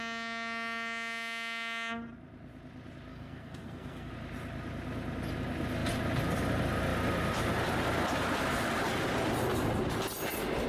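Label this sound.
railcar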